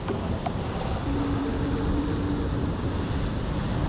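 Heavy surf washing and breaking against a rocky shore, with wind rumbling on the microphone. A faint steady tone sits over it for about a second and a half near the middle.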